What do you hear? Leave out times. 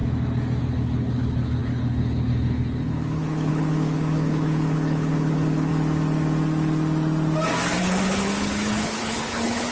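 Dodge Charger SRT Hellcat's supercharged V8 running steadily.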